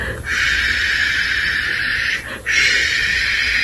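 A woman makes two long, soft breathy hisses with her mouth, a 'shhh' that imitates the wind whispering. There is a short break between them.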